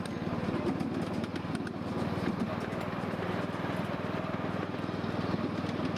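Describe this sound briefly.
Ride-on miniature steam-style park train running steadily along its track: a small engine's constant drone with dense, rapid clicking.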